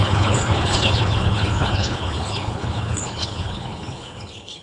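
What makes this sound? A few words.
outdoor ambience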